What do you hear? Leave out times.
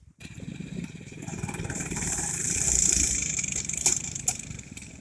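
Small gasoline engines of a go-kart, a four-wheeler and a mini bike running on a lawn, the noise swelling and fading several times as they move about.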